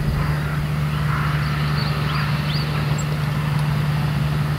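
JCB Fastrac tractor's diesel engine running at an even pace while towing a twin-axle slurry tanker, a steady distant drone.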